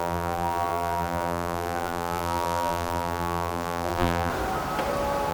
Köln, Maastrichter Str., backyard balcony - street organ, morning ambience
a street organ is playing somewhere around, then slowly disappearing, heard in the backyard
(Sony PCM D50)